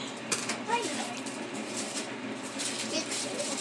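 Children talking quietly, with a few light clicks and rustles of handling.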